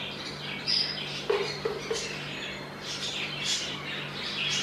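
A steel spoon clinks once against the pot about one and a half seconds in while dolloping ghee onto the rice, over a steady low hum and faint high chirps.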